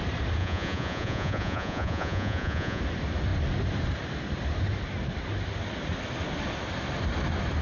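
Sea surf washing against the rocks at the foot of a seawall, with wind buffeting the microphone. A few quick clicks sound about one and a half seconds in.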